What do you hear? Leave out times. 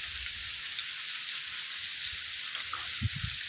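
Frozen rain falling, a faint steady hiss of fine ice pellets pattering on the frozen ground, with a few faint ticks.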